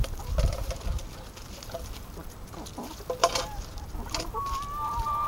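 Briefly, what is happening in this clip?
A flock of brown laying hens clucking and giving short, high, wavering calls as they jostle and feed on greens, with a few sharp knocks among them.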